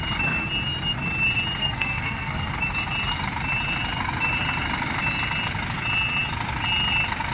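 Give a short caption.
Reversing alarm on a Scania G440 truck beeping steadily and repeatedly as the tractor unit and its low-loader trailer manoeuvre, over the low running of its six-cylinder diesel engine.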